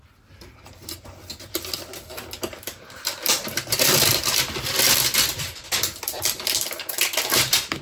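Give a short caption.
Plastic wrapping on a box of baseball trading cards being torn and crinkled by hand.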